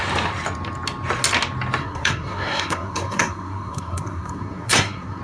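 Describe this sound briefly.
Irregular plastic clicks and knocks as the tracks are pulled off the wheels of a Kyosho Blizzard RC snowcat.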